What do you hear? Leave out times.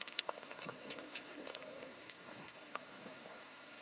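Small steel bicycle parts (nuts, bolts, axles and bearing races) tipped out of a jar onto a towel.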